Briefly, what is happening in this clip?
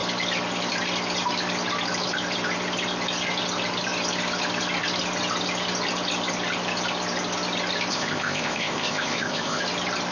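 Budgerigars chattering softly: a continuous scatter of short, high chirps and twitters. A steady low hum runs underneath.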